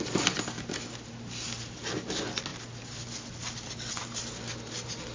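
Trading cards and card-pack wrappers being handled by hand: irregular soft rustling with small clicks and taps as cards are stacked and moved.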